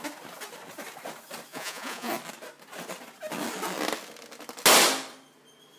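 Hands squeezing and rubbing an inflated rubber balloon, the rubber squeaking and creaking in irregular bursts, then the balloon bursts with a single loud pop about four and a half seconds in.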